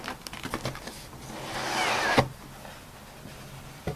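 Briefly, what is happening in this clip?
Soft paper handling: faint rustling and crinkling of paper.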